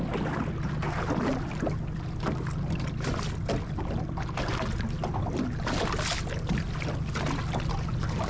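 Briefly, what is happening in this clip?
Boat outboard motor running steadily at low revs, with scattered light knocks and splashes of water against the hull.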